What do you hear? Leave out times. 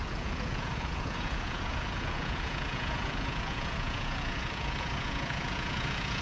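Street traffic: car and truck engines running at low speed as vehicles move past, with a steady low rumble.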